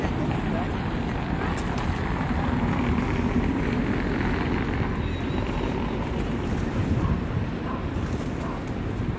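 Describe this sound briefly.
Steady low rumble of wind buffeting the microphone, with faint voices in the background.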